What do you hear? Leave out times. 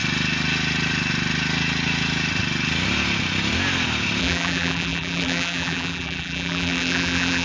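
Huasheng 144F 53cc four-stroke engine idling smoothly.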